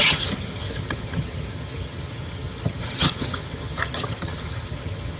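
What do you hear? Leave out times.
Paper and thin card rustling as a printed instruction booklet and card insert are pulled out and handled.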